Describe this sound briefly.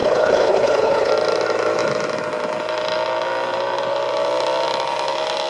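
A Goggomobil's small air-cooled two-stroke twin running as the car drives off; its pitch drops slightly and it fades away.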